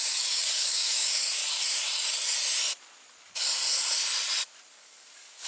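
Aerosol can of blue wound spray hissing in bursts: one long spray of about three seconds, a second of about a second, and a third starting near the end. The spray is being applied directly into a maggot-infested abscess wound.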